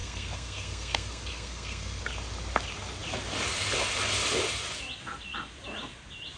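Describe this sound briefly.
Minced meat and onions frying in a wide metal pan and stirred with a wooden spoon.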